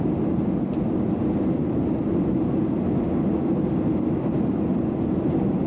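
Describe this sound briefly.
Steady low drone of a passenger plane's engines and airflow, heard inside the cabin in flight, with a faint click late on.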